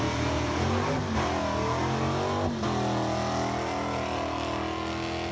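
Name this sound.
race car engine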